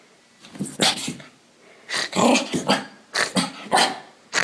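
A miniature pinscher's short play growls and barks in about six bursts, each under a second, with brief pauses between. They come from excited play, not aggression: she is in a play bow.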